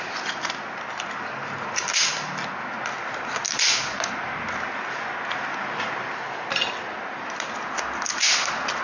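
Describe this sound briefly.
Kitchen scissors snipping through a giant isopod's legs and shell: a string of sharp, brief clicks at irregular intervals.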